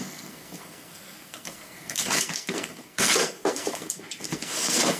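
Utility knife cutting into the packing tape and cardboard of a shipping box: irregular scraping and rustling strokes starting about two seconds in, the loudest just after the middle.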